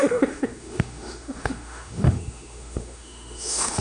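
Sharp knocks and bumps on a tabletop close to the microphone, about five over a few seconds, the loudest a little past halfway, after a brief hummed vocal sound at the start; a short rustle comes near the end.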